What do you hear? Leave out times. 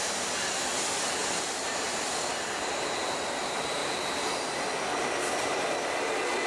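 Norfolk Southern intermodal freight train approaching behind its diesel locomotives: a steady rush of rail and engine noise that slowly grows louder as the train nears.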